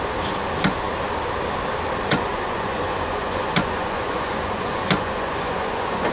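Sharp single metallic clicks, about one every second and a half, over a faint steady background hiss: the steel cutter holder of a grinding rest being slid back and forth and knocking on the rest's table and fence while a dovetail cutter is passed across the grinding wheel.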